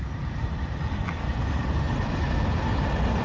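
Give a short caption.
Shiokaze limited express electric train approaching and starting to pass, its wheels rumbling on the rails and growing steadily louder.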